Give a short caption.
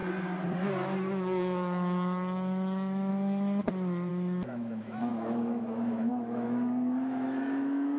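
Rally car engines held at high revs as they pass through a bend.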